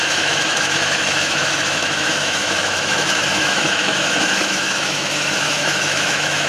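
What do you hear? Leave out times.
Homemade mini corn sheller running steadily: a belt-driven electric motor salvaged from a water pump whirs while maize cobs are fed in and their kernels are stripped off.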